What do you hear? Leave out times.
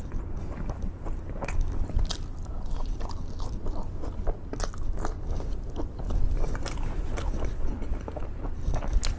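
A person chewing and biting food close to the microphone: crinkle-cut french fries and a chicken cheesesteak sandwich with half-cooked crunchy vegetables, with many sharp crunches and wet mouth clicks scattered throughout.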